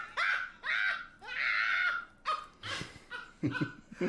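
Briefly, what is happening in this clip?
A man laughing hard and loudly.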